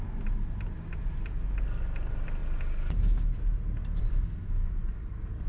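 Work van driving, heard from inside the cab: a steady low engine and road rumble, with a faint regular ticking about three times a second.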